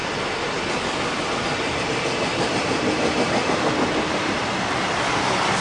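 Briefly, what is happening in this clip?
Freight train running past: a steady rumble of wheels on rail.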